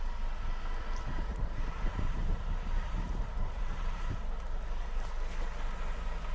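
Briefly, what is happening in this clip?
CNG engine of an Orion VII city bus running steadily, heard from close behind the bus: a continuous low rumble with a faint high whine over it.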